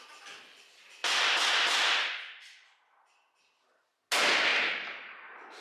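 Two high-powered rifle shots about three seconds apart, each a sudden loud crack that rings out and dies away over about a second.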